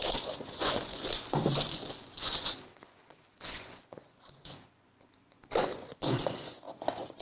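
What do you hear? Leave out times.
Plastic shrink-wrap being torn and crinkled off a sealed product box in a run of short, irregular bursts.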